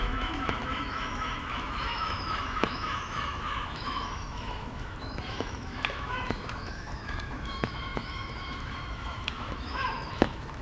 cats giardino, poreč, croatia - rain, umbrella, seagulls
rainy day, sleeping cats all over beautiful garden ...